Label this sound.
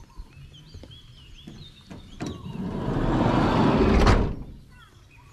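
sliding door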